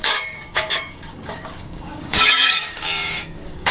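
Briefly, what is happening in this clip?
Angle grinder with a thin cut-off disc cutting into a rusty steel circular saw blade.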